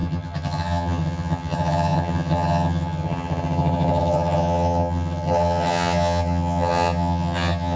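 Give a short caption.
Royal Enfield Bullet 350 BS6's fuel-injected single-cylinder engine running loud through an aftermarket bend pipe, with its idle still set high.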